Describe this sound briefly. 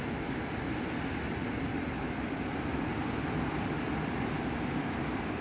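Ocean surf breaking on a sandy beach: a steady wash of wave noise with no distinct splashes standing out.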